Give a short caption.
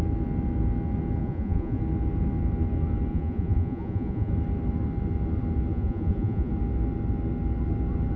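Boeing 737-800's CFM56-7B jet engines running with a steady whine over a low rumble, heard inside the cabin as the airliner rolls along the runway.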